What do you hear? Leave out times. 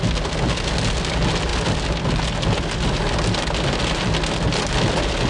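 Heavy monsoon rain drumming on a car's windshield and roof, heard from inside the cabin, with a low steady hum underneath.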